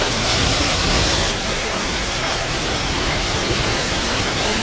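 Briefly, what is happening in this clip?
Steady rushing noise from a laid-in outdoor ambience track, with no distinct events.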